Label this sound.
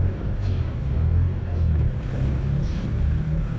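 bicycle riding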